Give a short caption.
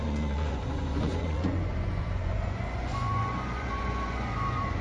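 Front-loading garbage truck running while its automated cart arm lifts a yard-waste cart up over the cab and lowers it again, the hydraulics whining up and down in pitch.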